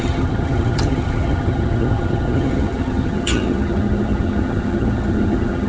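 Mobile crane's engine running steadily, heard from inside the operator's cab while the crane is worked. A steady hum joins about two and a half seconds in, and there are two short clicks.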